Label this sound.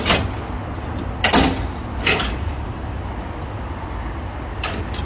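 car door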